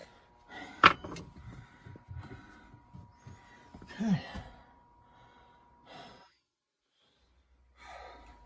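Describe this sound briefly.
Scattered knocks, thunks and rubbing from a wooden cabinet piece being handled and fitted into an empty overhead cabinet.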